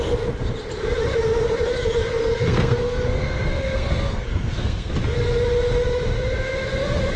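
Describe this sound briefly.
Electric go-kart motor whining under the driver. Its pitch climbs as the kart accelerates and drops each time it lifts for a corner, over and over, with a low rumble underneath.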